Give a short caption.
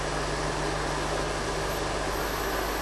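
Steady hiss with a low electrical hum, unchanging throughout: background noise of an old video recording, with no distinct animal call heard.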